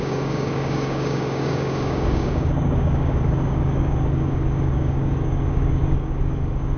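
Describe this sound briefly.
A light helicopter's engine and rotor drone steadily as heard inside the cabin, with a constant low hum.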